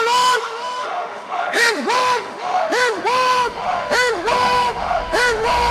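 Outro soundtrack of shouted, chanted voices: short calls that rise and fall, about two a second, over a held steady tone.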